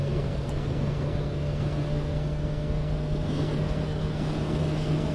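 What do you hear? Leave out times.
Motorcycle engine running at a steady cruise, its note held level, over rushing wind noise on the microphone.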